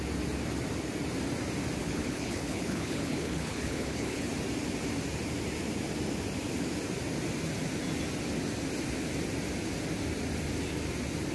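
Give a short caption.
River water flowing: a steady rushing noise.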